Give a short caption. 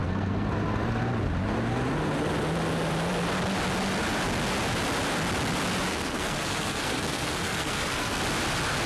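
Mitsubishi Lancer Evo X N4 rally car's turbocharged four-cylinder engine accelerating hard on gravel, its revs rising and dropping back through upshifts in three bursts. Throughout there is a constant loud rush of wind and gravel noise.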